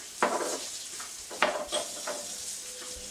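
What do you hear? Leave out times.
Dishes and cutlery clinking and knocking in a kitchen sink under a running tap.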